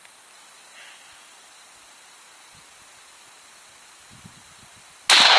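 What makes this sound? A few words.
rifle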